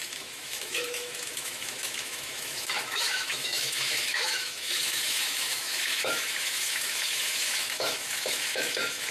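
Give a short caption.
Sliced beef sizzling in hot oil in a wok, stir-fried to semi-cooked. A metal wok spatula scrapes and clacks against the pan again and again.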